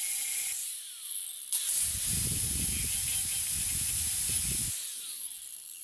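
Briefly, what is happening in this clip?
Angle grinder with a cutoff wheel grinding into a steel railroad spike: a steady high motor whine under a loud hiss of cutting. The whine dips and recovers several times, and the sound breaks off briefly a few times.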